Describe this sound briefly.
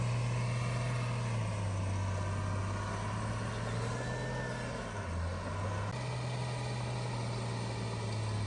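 Heavy diesel engine of earthmoving machinery running loudly. Its pitch dips and recovers several times.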